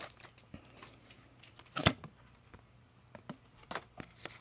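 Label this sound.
booster pack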